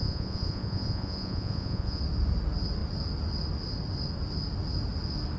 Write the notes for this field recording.
in front of former stables, night ambience, crickets echoing in the empty building, clicks of bats, (SD702, NT1A AB)